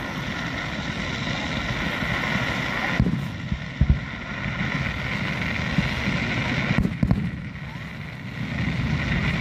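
Fireworks shells bursting across the lake, about seven sharp booms one to three seconds apart, two of them in a quick pair, over a steady background of crowd noise and hiss from a fountain firework.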